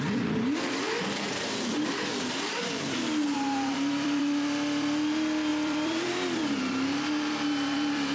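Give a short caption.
A 1,000-horsepower drift car's engine revving up and down.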